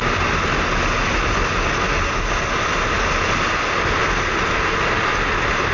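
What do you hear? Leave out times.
Triumph Speed Triple's three-cylinder engine running under way over a steady rush of wind and road noise.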